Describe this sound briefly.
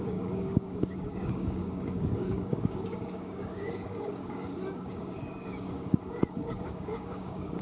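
Amusement-park background heard across a lake.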